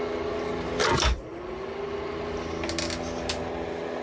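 A single sharp knock about a second in as a hand handles the plastic guard of a Caframo Bora 12-volt fan, followed by a few faint clicks, over a faint steady hum.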